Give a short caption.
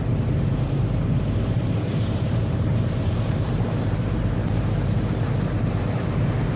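A boat's engine running steadily under way, with water rushing past the hull and wind noise on the microphone.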